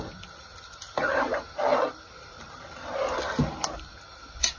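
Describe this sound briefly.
A metal spoon stirring soaked rice into boiling broth in a large metal pot: the liquid sloshes in several short swishes, with a few sharp knocks of the spoon against the pot.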